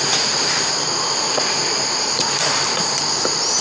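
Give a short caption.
Steady high-pitched drone of an insect chorus, with a few faint clicks scattered through it.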